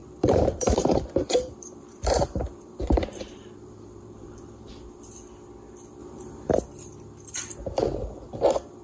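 Cotton muslin being handled and rubbed close to the microphone in short, irregular rustles and scrapes, with a single sharp click about six and a half seconds in, over a steady low hum.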